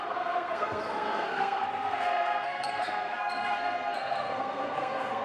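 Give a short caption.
Basketball being dribbled on a hardwood gym floor during a game, with indistinct voices of players and spectators throughout.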